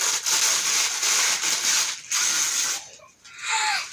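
Thin plastic bag crinkling and rustling in quick, crackly handfuls as a child pulls sticker sheets out of it, stopping after about two seconds. Right at the end a child's excited voice starts.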